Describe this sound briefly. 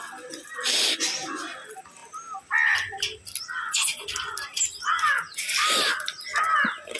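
A flock of house crows cawing on and off, calls overlapping at irregular intervals.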